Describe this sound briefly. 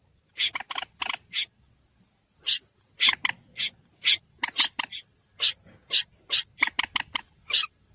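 Recorded wetland-bird calls of a moorhen and a snipe, played as a bird-trapping lure.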